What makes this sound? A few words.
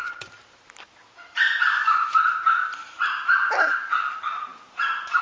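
puppy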